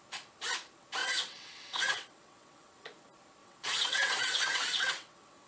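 Two 9-gram hobby servos whirring in several short bursts, then one longer run of about a second and a half near the end, as a quickly toggled transmitter stick drives the plane's control surfaces back and forth. Under this fast toggling the servos stop responding, which the builder puts down to the ESC's BEC being too weak to power both servos and pulling the supply rail down.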